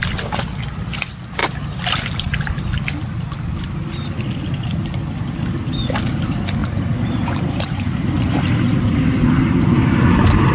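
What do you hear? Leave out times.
Sloshing and splashing in shallow muddy water as hands and feet work through the mud.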